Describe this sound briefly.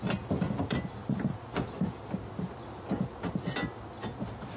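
Hands refitting parts and a cable around a car battery in an engine bay: scattered sharp clicks, taps and clunks of plastic and metal.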